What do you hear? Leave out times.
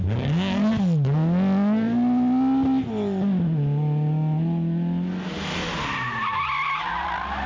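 Rally cars revving hard through corners, the engine note climbing and dropping again and again with the gear changes and throttle lifts.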